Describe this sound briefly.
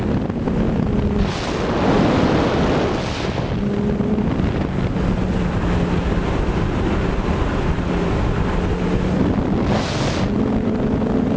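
Wind rushing over the microphone while moving fast downhill, over a steady droning hum that wavers a little in pitch.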